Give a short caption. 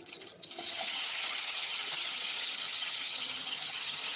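Mustard, fennel and cumin seeds crackling in hot oil in a kadai.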